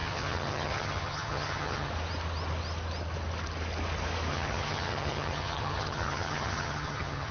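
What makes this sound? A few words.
waves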